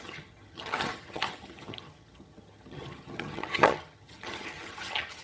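A box being opened and unpacked from a large paper mailer: rustling paper and scattered knocks and scrapes of the box and its contents, the sharpest knock about three and a half seconds in.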